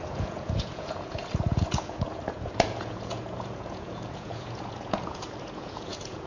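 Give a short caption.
Half-cooked tehari rice simmering gently in a pot on low heat, with a spatula scraping and tapping against a metal pan as pieces of cooked goat meat are spooned onto the rice.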